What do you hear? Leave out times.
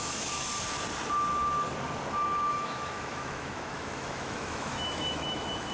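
Steady city street traffic, with cars and a taxi passing and a New Flyer D60HF articulated diesel bus idling at the stop.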